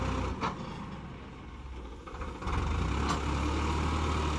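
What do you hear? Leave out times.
Farmtrac 45 tractor's diesel engine running steadily with a deep, even hum.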